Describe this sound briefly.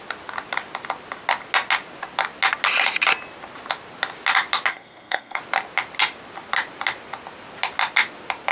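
Cat licking and mouthing a small round tin held up to its face.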